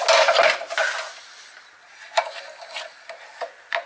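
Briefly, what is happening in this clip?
Hammer tapping a punch on a wheel hub of a pressed-steel Tonka toy truck to seat the wheel on its axle.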